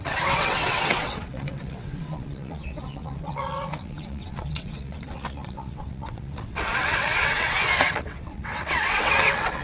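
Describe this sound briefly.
Huina 1573 RC dump truck driving over dirt.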